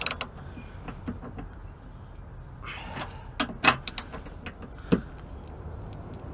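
Hand ratchet tightening a tow hook bolt into the car's body: irregular metallic clicks and clinks, with a cluster of sharper knocks around three and a half seconds in and another about four and a half seconds in.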